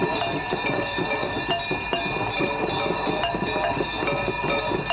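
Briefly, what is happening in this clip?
Many bells ringing together throughout an aarti ritual at the Ganges, with a steady clanging rhythm of repeated strikes over held ringing tones.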